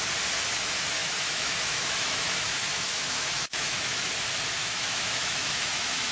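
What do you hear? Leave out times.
Storm-force wind and torrential rain: a loud, continuous rush of wind and driving rain, with gusts buffeting the microphone.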